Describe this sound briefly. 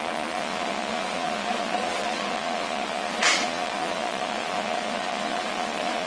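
Steady machinery hum over even hiss, holding a few fixed tones.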